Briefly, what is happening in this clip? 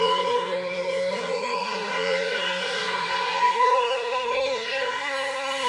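Federal Signal Thunderbolt 1000T outdoor warning siren sounding a loud, steady tone during a test, holding its pitch throughout.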